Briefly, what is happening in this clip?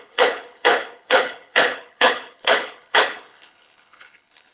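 A log off-cut used as a mallet knocking a green-wood rung into a drilled hole in a stool leg, wood striking wood.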